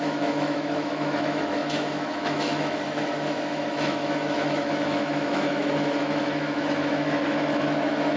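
Cashew nut powder grinding machine running steadily as it mills the nuts to powder, a constant motor hum with an even pulse under it, and a few brief ticks around two to four seconds in.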